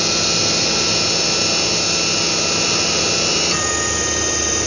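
CNC hot wire foam cutting machine running as it cuts an EPS foam block: a steady mechanical hum with several high whining tones, the tone changing slightly about three and a half seconds in.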